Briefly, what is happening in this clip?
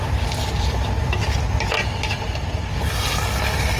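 Wooden spatula stirring and folding cooked rice into chicken biryani masala in a steel pot, in repeated scraping, rustling strokes over a steady low hum.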